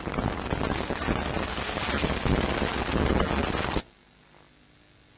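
Weapons fire from an HAL Rudra armed helicopter: a loud, dense crackling burst that cuts off abruptly about three and a half seconds in.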